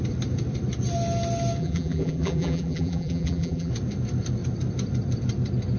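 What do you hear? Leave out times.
Two-stroke V12 diesel engine of a 2M62U locomotive, heard from the cab, running steadily at low power while the locomotive creeps up to a freight wagon.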